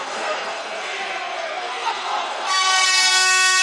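Timekeeper's hooter sounding one loud, steady tone for a little over a second near the end, over voices and court noise at an indoor hockey match; it signals a stop in play.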